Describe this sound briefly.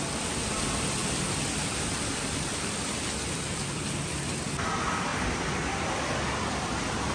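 Steady wash of rushing, splashing water from an indoor waterpark's fountains and sprays, with a background babble of many voices.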